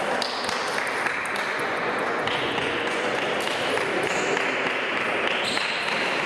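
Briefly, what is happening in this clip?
Table tennis balls clicking off bats and tables in quick, irregular succession from several tables at once, over a steady hubbub of voices in a large hall.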